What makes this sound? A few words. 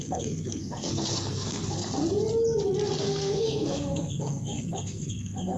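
rooster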